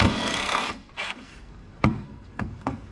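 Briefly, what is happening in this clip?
A power ratchet run in short bursts to back out headlight mounting bolts.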